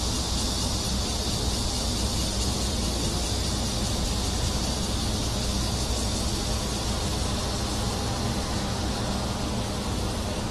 Ln., Sec., Xinguang Rd., Pingzhen Dist. - The train runs through
Next to the railroad tracks, The train runs through
Zoom H2n MS+ XY